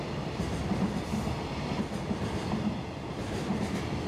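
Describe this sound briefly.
Long freight train of container flatcars passing close by at speed: a steady rumble of wheels with clattering over rail joints.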